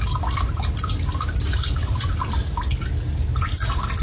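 Used engine oil dripping and trickling off a hand and arm into a plastic drain pan: an irregular patter of drops over a steady low rumble.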